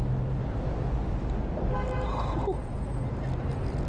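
Street traffic with a vehicle engine humming steadily, and a car horn giving one short toot about two seconds in.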